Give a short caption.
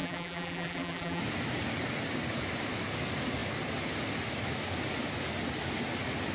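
Small waterfall's white water rushing over rock ledges into a pool.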